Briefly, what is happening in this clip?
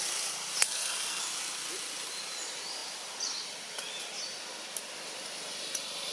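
Outdoor background noise: a steady hiss of distant road traffic.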